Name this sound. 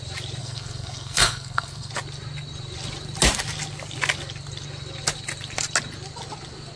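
hoe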